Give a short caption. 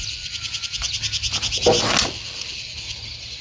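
A steady, finely pulsing chorus of insects, with scattered clicks and knocks from wooden poles being handled and tied into a bundle.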